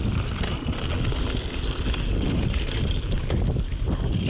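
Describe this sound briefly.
Mountain bike riding down a stony trail: tyres rolling over loose rock with many small rattles and clicks from the bike, under steady wind rumble on the camera microphone.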